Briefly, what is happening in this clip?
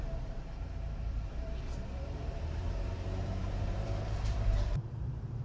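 2020 Jeep Gladiator Rubicon's 3.6-litre V6 running at low speed as the truck crawls along a dirt trail, with a steady low rumble.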